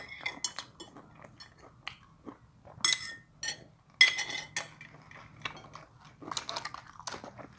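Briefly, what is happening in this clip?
Close-up chewing and crunching of mouthfuls of food, including fresh lettuce and herbs, with many small crackly bites throughout.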